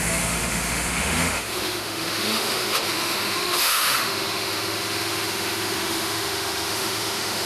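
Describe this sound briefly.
Borewell drilling rig and its air compressor running with a loud, steady drone.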